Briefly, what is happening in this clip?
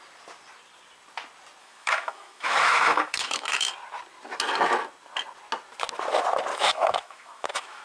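Handling noises: irregular knocks, clicks and short scraping or rustling sounds as the camera is set down and the steel drum of a concrete mixer is handled.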